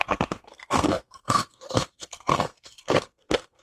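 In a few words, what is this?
ice chewing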